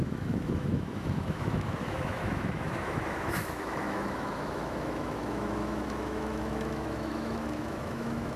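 Wind buffeting the microphone from a moving vehicle, then a vehicle engine running with a steady hum from about three and a half seconds in, after a brief hiss.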